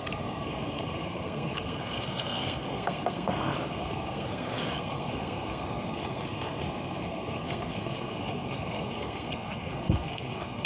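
Steady night chorus of crickets, with a couple of sharp clicks about two and a half seconds in and a short low knock near the end.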